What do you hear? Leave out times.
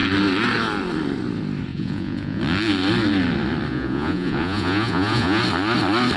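Motocross bike engine revving up and down as it is ridden around a supercross track, the throttle opening and closing over and over.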